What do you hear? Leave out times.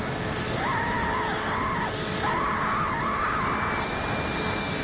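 Electric motor and propeller of a Bixler RC plane, heard from a camera riding on the plane: a steady whine over wind rush.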